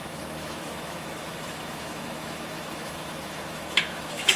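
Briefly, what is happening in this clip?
Water splashing in a stainless steel bowl as live freshwater prawns are lifted out and dropped back in.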